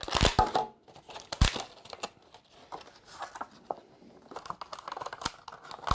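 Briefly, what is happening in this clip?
Thin clear plastic blister packaging crinkling and crackling in the hands as an action figure is worked out of it, with many sharp snaps.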